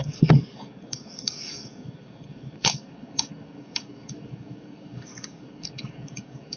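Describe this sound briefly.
Metal dental scaler (a Montana Jack) working against a lower molar inside the mouth: irregular sharp clicks and ticks of the steel tip on tooth.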